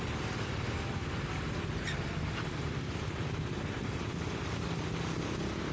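Steady low rumble of road traffic, cars and motorbikes, passing on a bridge.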